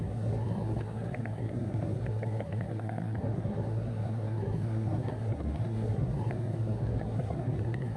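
Steady low rumble and hum of a road vehicle driving along, with engine and tyre noise. Faint light clicks or rattles come and go now and then.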